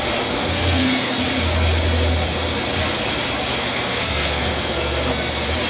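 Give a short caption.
A blower running steadily with a rushing-air sound, and a low hum underneath that comes and goes.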